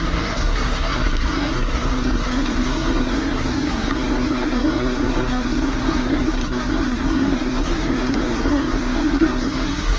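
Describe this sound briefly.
Suzuki Hayabusa Gen3's 1340 cc inline-four engine pulling in sixth gear at high motorway speed, its note rising slowly as the bike accelerates, under a heavy rush of wind noise.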